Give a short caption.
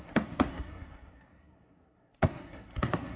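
Aerial firework shells bursting.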